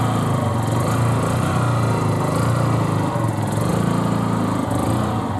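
Lifan 200 cc motorcycle engine running as the bike is ridden slowly at low speed, its note rising and falling a little with the throttle.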